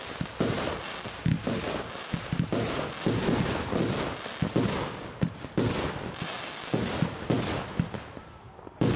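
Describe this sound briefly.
Aerial fireworks bursting overhead in a rapid, near-continuous series of bangs.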